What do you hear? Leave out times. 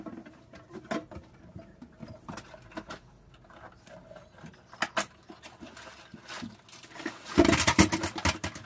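Scattered clicks and knocks of hands and a cloth on a stainless steel sink.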